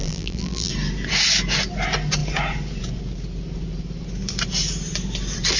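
Pages of a printed paper manual being opened and turned by hand: a few brief rustles, the loudest about a second in, over a faint steady low hum.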